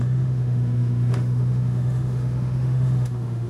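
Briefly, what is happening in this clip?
Toyota FJ Cruiser's V6 engine running at low revs as the SUV crawls along a leaf-covered dirt trail.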